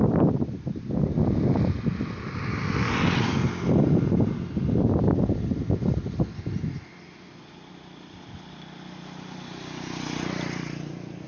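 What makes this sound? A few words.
wind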